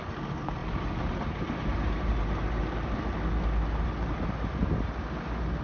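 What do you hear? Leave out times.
Wind buffeting the microphone, giving an uneven low rumble that swells in gusts, with a safari vehicle's engine running underneath.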